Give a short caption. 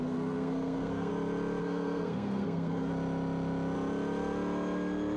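Stock car engine heard close up from inside the cockpit at full race pace, its pitch climbing steadily along each straight and falling back as the driver lifts for the turns.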